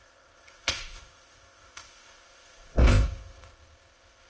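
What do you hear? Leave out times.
A few scattered thuds and knocks.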